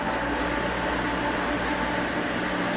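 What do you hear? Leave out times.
Steady, loud machinery hum with several constant tones over a noise bed, like running ventilation or machinery in a large enclosed space.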